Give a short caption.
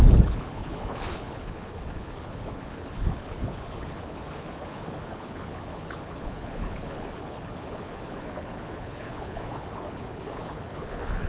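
Insects chirping steadily in a high, pulsing trill, with several low rumbling swells of noise rising and fading over it.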